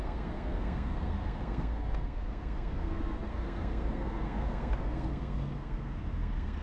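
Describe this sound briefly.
Steady low rumble of a car driving in city traffic, heard from inside the cabin: road and engine noise, with a few faint ticks.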